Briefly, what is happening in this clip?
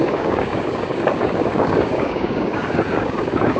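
Wind buffeting a handheld phone's microphone, over the steady wash of heavy surf breaking on an open beach.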